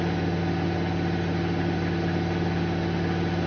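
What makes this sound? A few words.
washing machine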